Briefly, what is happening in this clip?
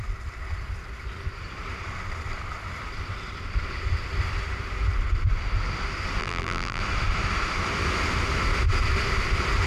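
Wind rumbling on the camera microphone while skiing downhill, over the hiss of skis sliding and scraping on packed snow.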